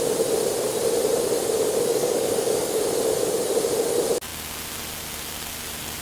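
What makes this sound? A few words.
white noise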